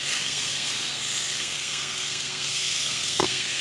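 Steady background hiss with no speech, and a single short click about three and a half seconds in.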